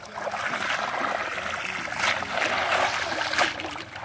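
Shallow muddy water sloshing and splashing as a cast net is hauled in by hand through it, with a few sharper splashes in the second half.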